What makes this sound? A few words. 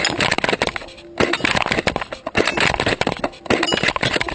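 footsteps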